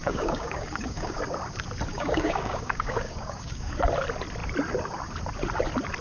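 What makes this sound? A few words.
kayak paddle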